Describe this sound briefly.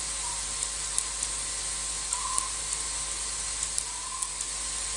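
Night bush ambience: a steady high-pitched insect drone.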